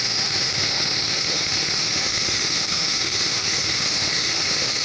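Small engine-driven water pump running steadily while it pumps the pond dry.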